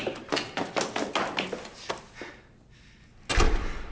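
Footsteps going quickly down hard stairs, about four steps a second, for the first two and a half seconds. After a pause, one heavy, deep thump comes near the end and is the loudest sound.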